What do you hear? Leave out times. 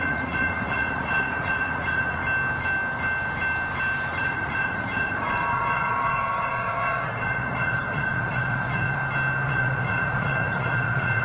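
Level crossing warning bell ringing over and over in an even pulse while the crossing is activated.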